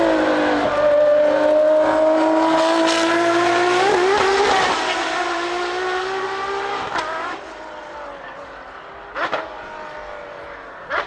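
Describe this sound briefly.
Ferrari 599XX Evo's 6.0-litre V12 at high revs, its pitch repeatedly climbing and dropping through gear changes and throttle lifts, mixed with tyre squeal.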